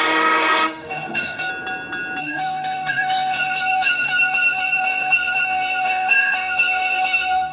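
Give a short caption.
Alco Century diesel locomotive blowing its horn for a grade crossing: three short blasts.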